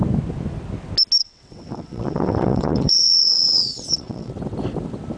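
Dog training whistle: two short high pips, then about a second and a half later one long steady blast that dips slightly in pitch as it stops, the halt signal to the dog. Rustling of movement in dry grass underneath.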